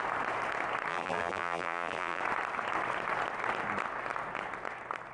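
Audience applauding, many hands clapping, the applause thinning and dying away near the end.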